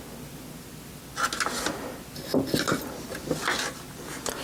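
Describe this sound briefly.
Soldering iron tip being wiped clean on a wet sponge.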